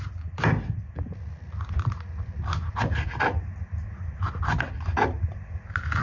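Kitchen knife slicing a green bell pepper on a wooden cutting board: a dozen or so irregular short cuts and knocks of the blade through the flesh onto the wood, over a low steady hum.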